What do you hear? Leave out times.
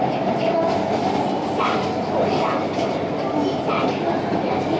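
Running noise heard inside a moving Shenzhen Metro Line 4 carriage of CSR Nanjing Puzhen stock: wheels on rail with scattered clicks over a steady hum.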